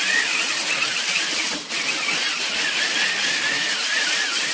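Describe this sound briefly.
Corded angle grinder with a 40-grit sanding disc sanding body filler on a steel cargo door, running steadily with a high whine that wavers in pitch.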